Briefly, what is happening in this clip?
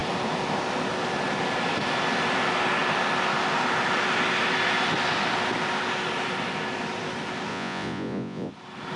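Combine harvester running while harvesting corn.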